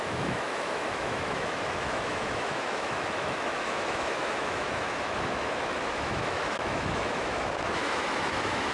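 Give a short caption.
Ocean surf washing steadily on a sandy beach, an even rushing hiss.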